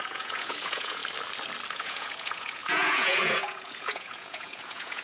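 Hot starchy cooking water from boiled rice draining through a plastic colander with a steady trickle, and a louder splash about two and a half seconds in as more rice and water are poured in from the pot.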